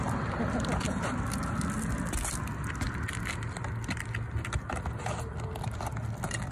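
Asphalt roof shingle tabs being lifted and worked loose by hand, with a few sharp clicks over a steady low hum.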